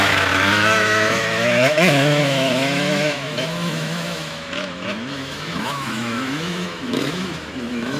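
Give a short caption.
Dirt bike engines revving up and down as the bikes ride laps of a muddy track, pitch rising and falling as they accelerate and ease off through the turns.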